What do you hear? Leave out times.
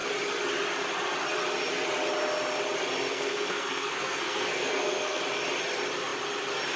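Dyson DC41 Animal Complete upright vacuum cleaner running, a steady rush of air over a faint motor hum.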